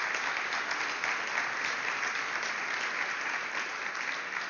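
Large audience applauding: a steady clatter of many hands clapping that begins to thin out near the end.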